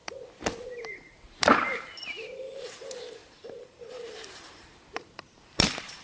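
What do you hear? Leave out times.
Flint being worked by hand.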